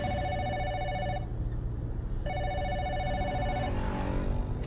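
Mobile phone ringing with a trilling, old-style telephone ring: two rings of about a second and a half each, a second apart, over the low rumble of a car cabin.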